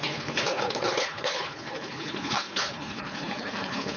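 Several sharp metal knocks and clanks as a perforated stainless steel basket of cut potato strips is handled against the machinery, over the steady running noise of the processing machines.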